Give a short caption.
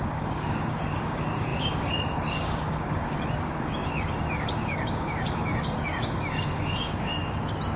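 Spring dawn chorus of songbirds: many short high chirps and trills from several birds throughout, over a steady rumble of distant early-morning city traffic.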